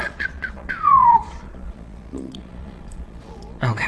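A rapid run of light clicks, then about a second in a short squeak that falls in pitch; a low thump near the end.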